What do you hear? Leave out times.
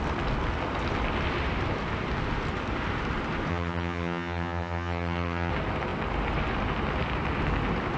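Steady rain falling on a sheet-metal roof: a dense patter of individual drop taps over an even hiss.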